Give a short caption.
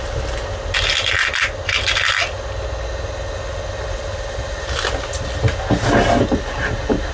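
Felt being handled and worked over a plastic-wrapped hat block.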